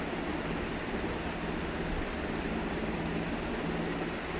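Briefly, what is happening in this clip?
Steady low hum and hiss.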